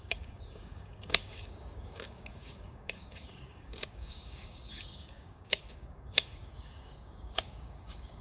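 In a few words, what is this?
knife chopping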